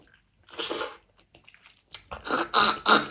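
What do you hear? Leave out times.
Close-up wet eating sounds: a handful of curry-soaked rice and fish being sucked off the fingers and chewed. There are two short bursts.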